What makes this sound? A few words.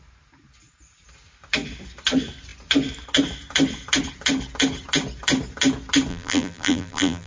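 hand pump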